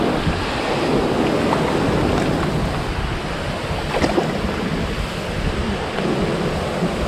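Shallow creek water running steadily, with wind buffeting the microphone.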